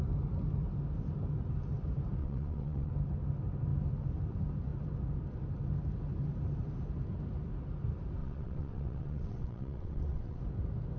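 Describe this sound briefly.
Steady low rumble of a car driving, heard from inside the cabin, with engine and tyre noise on wet pavement.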